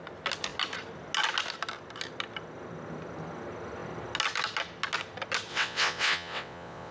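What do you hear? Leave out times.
Squirrel moving through dry leaf litter: bursts of quick crunching rustles, each a run of a few hops, with pauses in between.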